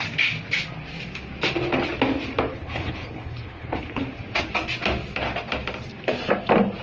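Irregular clicks, clatter and knocks, some close together, over a low steady hum.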